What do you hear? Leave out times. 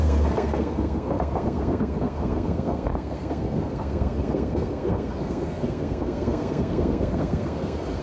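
A train running past on the track, a loud steady rumble throughout.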